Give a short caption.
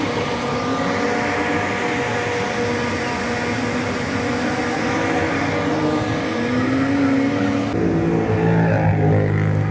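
Car engine revving hard, its pitch rising and falling again and again as the car drifts, with tyre squeal from the sliding tyres.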